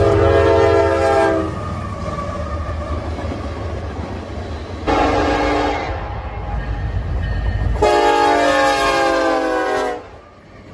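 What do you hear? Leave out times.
Diesel freight locomotive air horns sounding a series of chord blasts, with abrupt starts and stops as several clips are cut together; in one blast the pitch slides down as the locomotive passes. A low engine rumble sits under several of the blasts.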